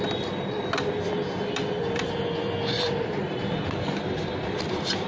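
About four light, sharp clicks of plastic toy dishes being handled, over a steady hiss.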